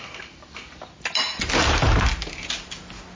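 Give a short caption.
Sounds from a French bulldog, mixed with a person's voice at times and scattered clicks and knocks.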